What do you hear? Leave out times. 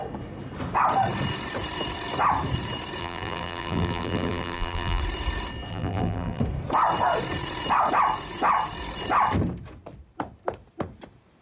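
An electric telephone bell rings in three long rings, the last one shortest, while a small dog barks over and over in short, sharp barks. It opens with a couple of heavy low thumps.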